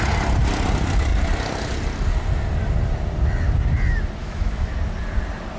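Low, uneven rumble of a Brush Traction Class M7 diesel locomotive approaching under power.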